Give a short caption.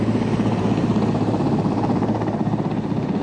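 Army transport helicopter hovering low, its rotor and turbine engines running steadily with a constant low throb under a rushing wash of air.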